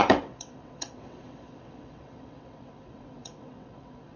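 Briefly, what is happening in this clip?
Clicking at a computer.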